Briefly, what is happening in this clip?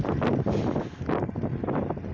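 Wind rushing over the microphone of a camera carried on a moving bicycle, with a steady low rumble and frequent short knocks from riding over rough, patched asphalt.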